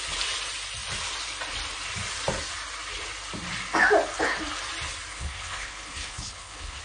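Chicken drumsticks and fried onions sizzling in oil in a nonstick pan while a slotted spatula stirs and turns them. There is a louder scrape of the spatula against the pan about four seconds in.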